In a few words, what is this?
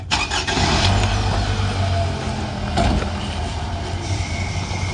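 car engine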